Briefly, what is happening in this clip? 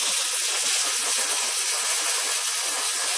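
A humming tone with a few clicks.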